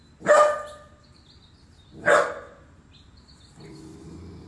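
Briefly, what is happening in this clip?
Puppy barking.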